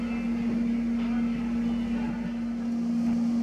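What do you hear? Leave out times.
Running noise heard inside an electric airport train in motion: a steady hum at one pitch over a continuous rumble of wheels and track.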